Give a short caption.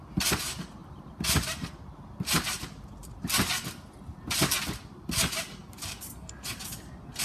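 A child bouncing on a garden trampoline.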